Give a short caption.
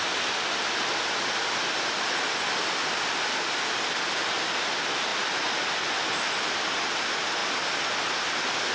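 Fountain water jets and cascades splashing.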